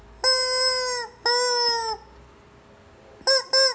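Rubber chicken toy squeezed, giving two long squawks of almost a second each at a steady pitch, each dropping slightly as it ends, then three short quick squawks near the end.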